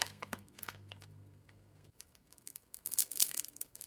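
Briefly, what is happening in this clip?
Thin plastic wrappers on imitation crab (kanikama) sticks being torn open and peeled off by hand.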